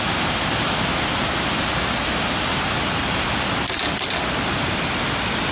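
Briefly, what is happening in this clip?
Steady rushing of river water pouring through the sluice gates and over a man-made weir, the arranged waterfalls that once powered the town's mills.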